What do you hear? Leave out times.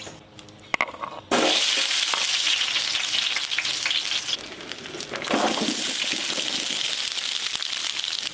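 Sliced onions sizzling in hot oil in a steel wok made from a 55-gallon drum, stirred and scraped with a spatula.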